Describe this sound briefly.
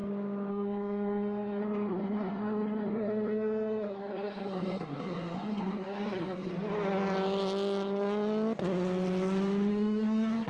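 Hyundai i20 WRC rally car's 1.6-litre turbocharged four-cylinder engine running hard on the circuit, its pitch and loudness swelling as the car comes near and falling away as it moves off. Its pitch drops suddenly at each gear change, several times.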